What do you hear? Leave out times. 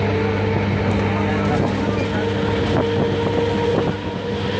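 Electric suburban train heard from inside the carriage: a steady hum with a slowly rising whine as it gathers speed.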